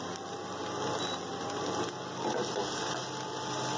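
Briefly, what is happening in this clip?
Chopped onions sizzling in hot oil in a stainless steel kadai, with a steel slotted ladle scraping and clinking against the pan as they are stirred.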